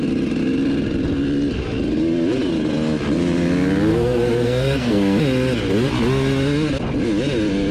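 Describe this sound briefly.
Suzuki RM250 two-stroke single-cylinder dirt bike engine being ridden hard, its pitch repeatedly rising under throttle and dropping back through gear changes and throttle-offs.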